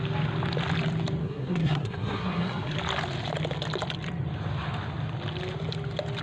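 Hands squeezing and crumbling wet sand-cement clumps in a plastic basin of water: wet squelching and sloshing with many small gritty crackles, over a steady low rumble.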